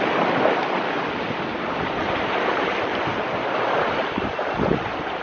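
Sea swell washing against the rocks at the water's edge, a steady rushing that swells and eases, with wind buffeting the microphone.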